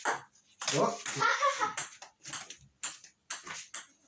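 Table tennis ball clicking back and forth between rubber paddles and a wooden dining table in a slow rally, with sharp hits about every half second.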